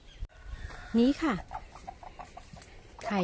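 Chickens clucking: a quick run of short clucks, about six a second, for about a second and a half, between bits of a woman's speech.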